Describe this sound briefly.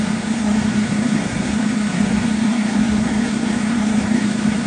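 Macintosh SE running as it starts up, with a steady low whirring hum from its cooling fan and spinning hard drive.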